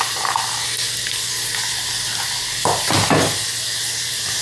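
Hands stirring diced candied fruit and raisins coated in flour in a plastic tub: faint rustling with light clicks, and a couple of short, louder knocks about three seconds in.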